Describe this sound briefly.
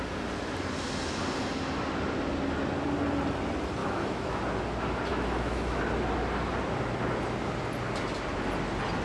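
Steady mechanical rumble of shipyard machinery, growing slightly louder.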